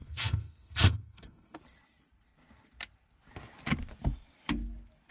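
Cordless drill running in several short bursts, driving a screw, with clatter of tools and parts in between.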